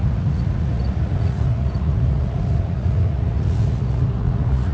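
Steady low engine rumble, with faint steady hums above it.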